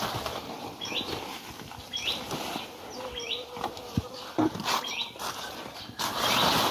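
Pumpkin leaves rustling and knocking as flowers are picked by hand, with a brief insect buzz. A short high chirp repeats four times about a second apart, and a louder rustle comes near the end.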